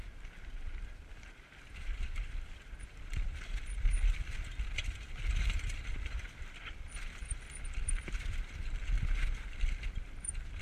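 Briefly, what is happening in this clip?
Mountain bike riding fast down a rocky dirt singletrack: tyres rumbling over dirt and stones, with scattered rattles and knocks from the bike.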